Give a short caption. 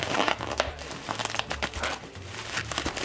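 Black plastic wrapping crinkling and rustling as it is pulled and torn off a boxed package by hand, with irregular sharp crackles.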